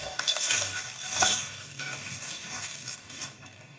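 Dry whole spices, seeds and bay leaves, swept by hand from a pan into a steel mixer-grinder jar: a dry rustling patter of seeds falling on metal, with a sharper tick about one and a half seconds in. It fades away shortly before the end.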